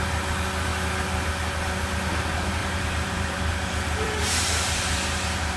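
Truck crane's diesel engine running steadily, a low even hum holding its load. A steady high hiss starts suddenly about two-thirds of the way in.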